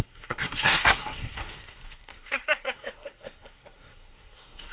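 Dry brush and palmetto crackling and snapping, then a quick run of short grunts from a trapped wild boar hog.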